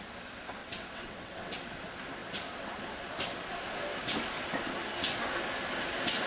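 GWR 6400-class pannier tank No. 6435 working slowly, its steam exhaust giving short chuffs about once a second. The beat slows slightly and grows louder as the engine draws closer.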